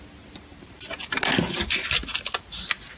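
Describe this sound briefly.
Craft knife slicing the corners off printed tissue paper laid over card.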